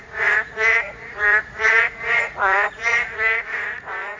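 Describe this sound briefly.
Breeding chorus of boreal digging frogs (Kaloula borealis).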